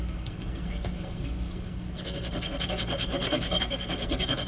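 Glass dip pen nib scratching on card stock: a few light strokes, then about two seconds in, a fast back-and-forth zigzag scribble, a faint, rapid, even scratching.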